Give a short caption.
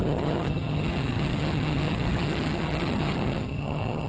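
Wind rushing over the camera microphone of a paraglider in flight.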